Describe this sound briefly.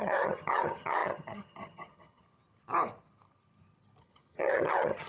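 Labrador retriever barking in quick bursts of two to five barks.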